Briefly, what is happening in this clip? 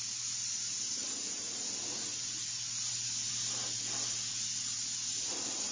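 Gravity-feed paint spray gun spraying a heavy final coat.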